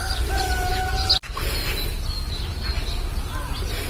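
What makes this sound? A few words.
chicken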